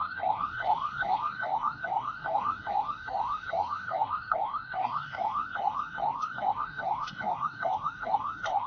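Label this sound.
ambulance siren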